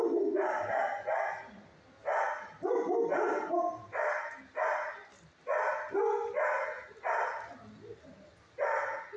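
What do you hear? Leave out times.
Dogs barking in shelter kennels: sharp barks in quick runs of two to five with brief gaps, kept up over and over.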